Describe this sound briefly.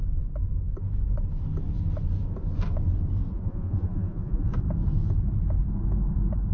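Cabin sound of a Citroen C5 X plug-in hybrid driving slowly in town: a steady low road and tyre rumble.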